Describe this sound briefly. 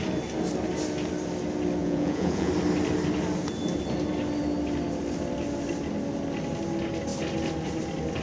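Ikarus 260 bus's six-cylinder diesel engine heard from inside the passenger compartment.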